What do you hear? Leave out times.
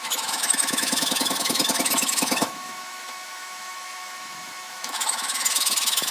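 Fine-toothed fret saw cutting fret slots into a karri guitar fingerboard.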